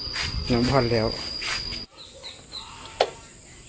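A man's voice briefly over a steady high-pitched insect trill; after an abrupt cut the trill continues at a different pitch with a few faint chirps, and a single sharp click comes a little past the three-second mark.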